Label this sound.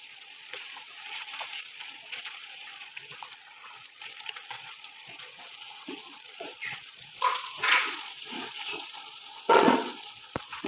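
cooking pot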